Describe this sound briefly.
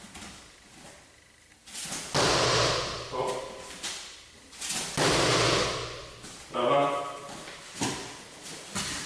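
Roundhouse kicks landing on a handheld kick shield.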